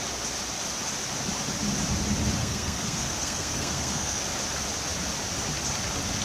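Rain falling steadily, an even hiss, with a brief low rumble about one and a half to two and a half seconds in.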